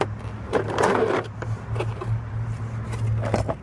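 A hard plastic tool case for a serpentine belt tool is handled and scraped against a plastic splash shield, with several short clicks and knocks and a longer scrape about a second in. Under it runs a steady low hum.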